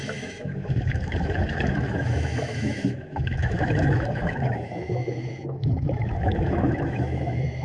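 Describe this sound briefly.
A diver's scuba regulator underwater.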